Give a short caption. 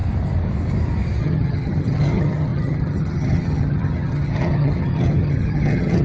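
Wind buffeting the microphone of a camera mounted on a Slingshot ride capsule as it swings and tumbles through the air, a steady low rushing roar.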